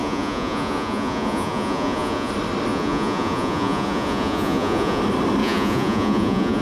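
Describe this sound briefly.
New York City Subway R160 train standing at an underground platform, its equipment making a steady mechanical noise.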